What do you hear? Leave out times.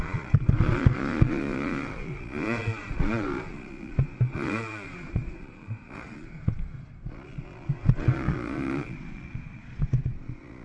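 Motocross dirt bike engine at speed, its revs climbing and falling again and again as the throttle is worked around the track, with a few brief lulls off the throttle. Wind rushes over the microphone throughout.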